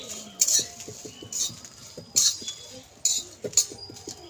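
Metal spatula scraping dried red chillies around a dry metal kadai during dry-roasting, a scrape every second or so with small clicks in between.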